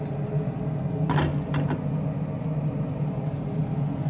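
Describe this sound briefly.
Minced garlic frying in a metal pan, a slotted metal spatula scraping and tapping against the pan as it is stirred, with frequent sharp clicks over a steady low hum.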